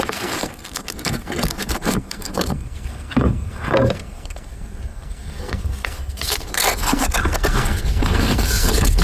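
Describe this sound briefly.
Pine boards being handled and fitted around a vent pipe: scattered wooden knocks and scrapes as the pieces are shifted and set against one another on the roof.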